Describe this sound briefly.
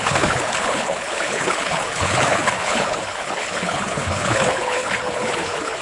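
Lake water lapping and splashing against the shore rocks.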